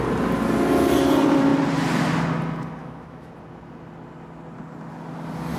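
A car passing by on the road, its noise swelling and then fading about three seconds in, with another building near the end. Steady drone tones from a keyboard-played vocoder are held underneath.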